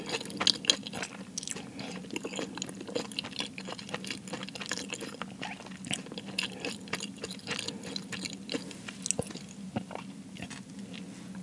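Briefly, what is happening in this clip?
Chewing and crunching of a flaky-crusted Jamaican beef patty: a steady run of small crisp crackles of pastry.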